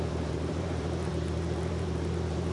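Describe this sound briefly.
Engine of a rigid inflatable boat running steadily while the boat is under way, a constant low drone that holds one pitch.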